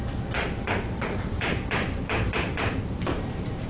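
Chalk drawing quick short strokes on a chalkboard: a run of about nine sharp taps and scrapes in under three seconds, stopping shortly before the end.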